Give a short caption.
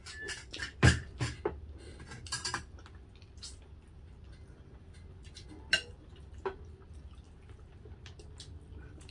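Spoons and forks clinking and scraping against plates and bowls during a meal.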